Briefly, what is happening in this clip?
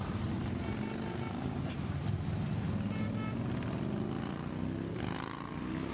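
A procession of cruiser motorcycles passing one after another, their engines running low and loud, the pitch rising and falling as individual bikes go by.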